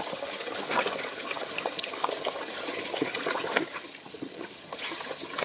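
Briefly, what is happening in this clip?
Thick chicken-and-peanut-butter sauce boiling in a metal pot, with many small irregular pops and plops of bursting bubbles, while a wooden spoon stirs through it.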